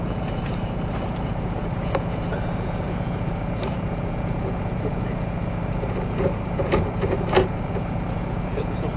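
An engine running steadily at idle, a constant low hum, with a few light knocks about one and a half and three and a half seconds in and a louder cluster around six and a half to seven and a half seconds in.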